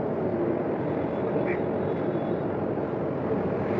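Steady background noise, a constant rushing hiss, with no speech over it.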